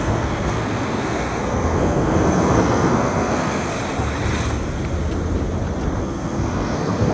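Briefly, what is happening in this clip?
Ocean surf breaking and washing up the beach, a steady rushing that swells and ebbs, with wind buffeting the microphone.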